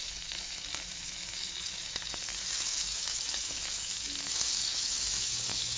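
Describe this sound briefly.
Pieces of snakehead (shol) fish sizzling as they shallow-fry in oil in a nonstick pan, the hiss swelling louder at times. A wooden spatula scrapes and taps the pan as the pieces are turned over.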